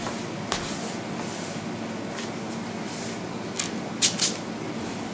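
Fingers rubbing a pinch of ground cinnamon over a tray of apple slices: two short, dry rustles close together near the end, after a couple of light clicks, over a steady low hum.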